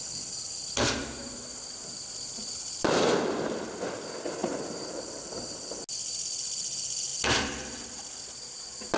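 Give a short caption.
Artillery shells of the BD6002-A kit fired one at a time from a mortar tube.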